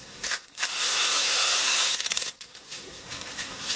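A power screwdriver runs for about a second, driving a fuser mounting screw into the printer frame with a steady whine that spins up and winds down. A short run of quick clicks follows as it stops.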